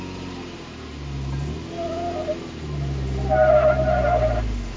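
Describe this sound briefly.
Jeep Wrangler Sahara engine revving up and dropping back several times under heavy load on a steep rock climb.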